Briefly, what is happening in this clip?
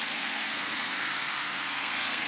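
Radio-controlled cars racing on a parking garage's concrete deck: a steady, unbroken noise of their motors and tyres with no clear pitch.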